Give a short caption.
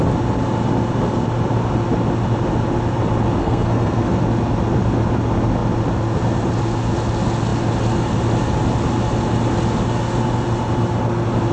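Motorcycle engine accelerating through the gears.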